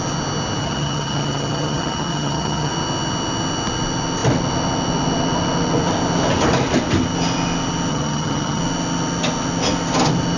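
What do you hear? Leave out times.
R42 subway car standing at a station platform, its onboard equipment giving a steady low hum and several steady high whines.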